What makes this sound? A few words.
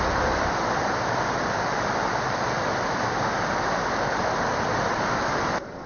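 river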